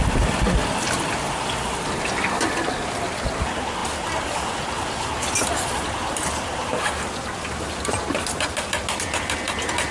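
Fish cakes deep-frying in oil, a steady sizzle, with a quick run of sharp clicks near the end.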